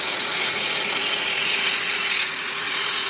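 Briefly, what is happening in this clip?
Perfect Trac joint-cleaning machine, a handheld power tool with a blade, running steadily as it grinds out a joint in a concrete floor.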